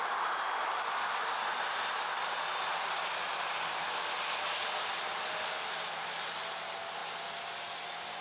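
Boeing 737-800's CFM56-7B jet engines running at taxi power: a steady rushing noise with a faint whine that slowly rises in pitch. It fades gradually as the airliner taxis away.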